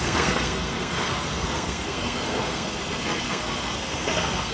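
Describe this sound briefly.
Freight train hopper wagons rolling past close by, a continuous rumble and clatter of steel wheels on the rails.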